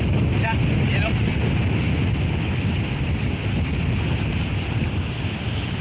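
Steady wind blowing across the microphone over the wash of choppy shallow sea water.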